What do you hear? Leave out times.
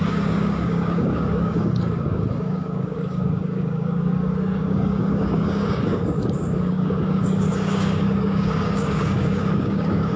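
Motorcycle engine running steadily while riding at low speed through town traffic, with wind and road noise.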